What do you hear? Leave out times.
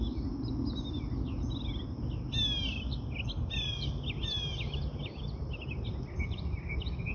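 Small birds calling: short, falling chirps in quick bunches.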